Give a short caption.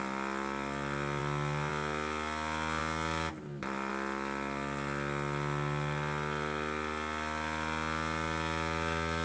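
Benelli BN 125's single-cylinder four-stroke engine breathing through a Scorpion stainless full exhaust system with RedPower silencer, pulling under load on a rolling-road dyno. The engine note climbs steadily.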